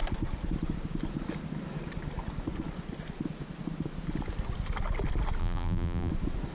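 Kayak being paddled through shallow, weedy water: irregular paddle splashes and water swishing, quieter in the middle and picking up again near the end.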